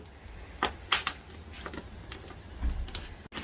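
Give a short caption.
Split firewood burning in a metal grill, crackling with irregular sharp pops and snaps that come in dense flurries at times.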